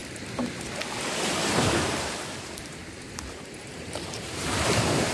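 Small Black Sea waves breaking and washing up a sandy shore, the surf swelling twice, about one and a half seconds in and again about four and a half seconds in.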